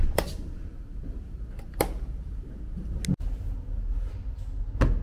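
A few soft clicks and light taps, four or five spread out at uneven intervals, over quiet room tone.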